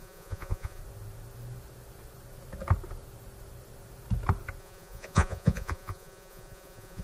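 Computer keyboard being typed on in short, scattered bursts of a few keystrokes with pauses between, the loudest clusters about four and a half and five and a half seconds in.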